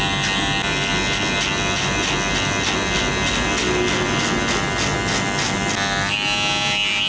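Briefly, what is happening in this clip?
Electric hair clipper buzzing steadily as it cuts a fade into the side of the head. Its tone changes.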